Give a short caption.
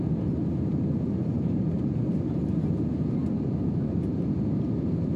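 Cabin noise of an Airbus A320-family airliner climbing after takeoff, heard at a window seat over the wing: a steady, deep rush of engine and airflow.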